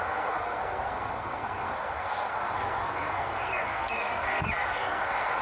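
Trackside outdoor ambience: a steady hiss of distant background noise with a few short bird chirps about three seconds in, and a single low thump a little later.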